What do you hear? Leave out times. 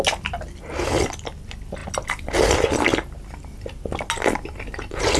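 Noodles and soup broth slurped from a ceramic bowl, in several separate slurps, with chopsticks clicking against the bowl.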